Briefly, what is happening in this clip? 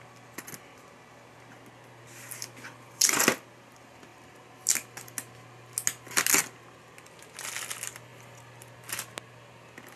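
Clicks, knocks and rustling of a boxed inkjet printer being handled and unwrapped from its plastic bag.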